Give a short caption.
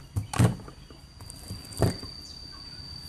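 A sharp click as a CRT television is plugged in.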